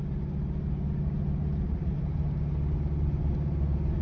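A car engine running steadily, heard from inside the cabin as a low, even hum.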